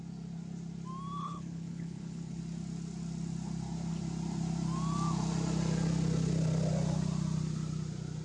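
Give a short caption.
A motor vehicle passing by.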